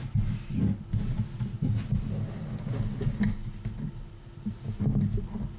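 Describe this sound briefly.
Small tools clicking, tapping and knocking on a workbench during circuit-board rework, with scattered single clicks and a few louder clusters, over a steady low electrical hum.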